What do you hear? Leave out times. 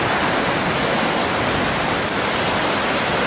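Ship launch: a continuous rumbling rush with scattered clanks and knocks.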